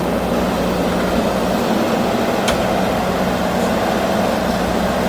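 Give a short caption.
Diesel engine of a JCB 3DX backhoe loader running at a steady pitch while its backhoe arm digs soil.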